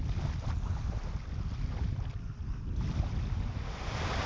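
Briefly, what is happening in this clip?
Small waves washing up on a sandy beach, with a constant low wind rumble on the microphone.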